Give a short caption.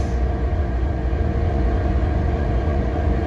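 EMD SD70ACe/45 diesel-electric locomotive's 16-cylinder two-stroke engine running loud with a deep pulsing throb.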